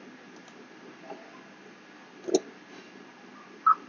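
Computer mouse clicks, faint, with one louder click about two and a half seconds in. Near the end a short higher-pitched sound begins.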